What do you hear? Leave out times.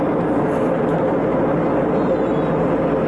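Steady airliner cabin noise at altitude, heard inside the cabin: a constant rush of airflow and jet engine drone with a steady hum, unchanging throughout.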